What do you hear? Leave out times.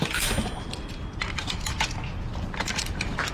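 Shopping trolley rattling as it is wheeled over pavement.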